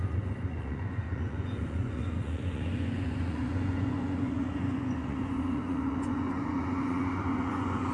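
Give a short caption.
Amtrak passenger cars rolling past, steel wheels running on the rails with a steady low hum.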